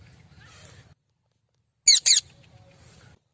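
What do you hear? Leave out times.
Rose-ringed parakeets screeching.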